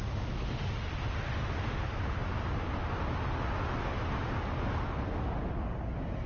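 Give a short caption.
Alfa Romeo Spider driving downhill, its engine rumble mixed with heavy wind buffeting on the microphone.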